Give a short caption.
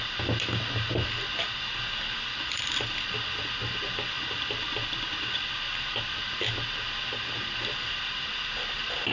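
Handling noise from the plastic side covers and small parts of a Daisy Powerline 880 air rifle being fitted together: scattered light clicks and taps over a steady hiss.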